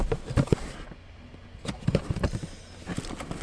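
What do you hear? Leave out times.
Paper and cardboard packaging being handled: rustling, with many small clicks and taps as the leaflets and box parts are moved.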